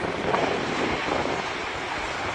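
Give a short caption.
Steady hiss of surf washing on the beach, mixed with wind, swelling slightly now and then.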